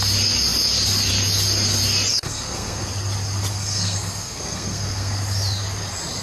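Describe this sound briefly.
A steady, high-pitched chorus of insects, with a few short falling bird chirps.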